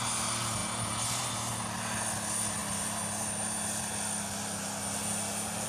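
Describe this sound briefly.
Super Stock pulling tractor with a three-turbocharger engine of about 3000 hp, running flat out on a pull with a steady engine note and a high, steady turbo whistle.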